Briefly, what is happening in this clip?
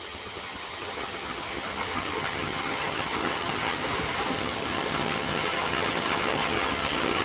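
Henrhyd Falls, a 90-foot waterfall, pouring into its plunge pool: a steady rush of falling water and spray that grows gradually louder.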